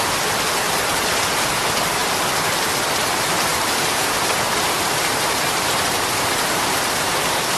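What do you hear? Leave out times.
Steady pouring rain, an even rushing hiss of many drops.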